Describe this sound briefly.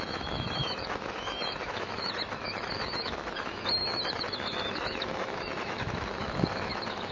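Kestrel chicks giving rapid runs of short, high-pitched begging calls while being fed, over a steady hiss.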